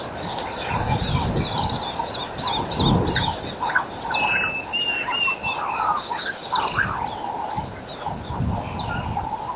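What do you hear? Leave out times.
Outdoor chorus of calling insects and frogs.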